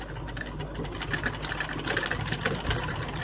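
Black domestic sewing machine running steadily, its needle clicking rapidly through blouse fabric as it sews a temporary basting (tacking) seam.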